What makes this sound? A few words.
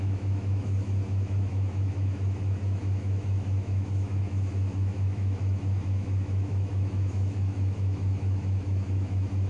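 diesel train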